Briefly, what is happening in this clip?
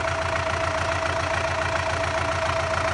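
Belarus MTZ-80 tractor's diesel engine running at a steady low speed as the tractor drives slowly over grass, with an even chug and a steady whine over it.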